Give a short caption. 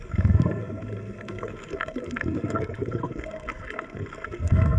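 Underwater sound from a scuba diver's camera.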